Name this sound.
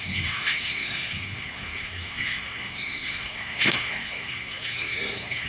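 bird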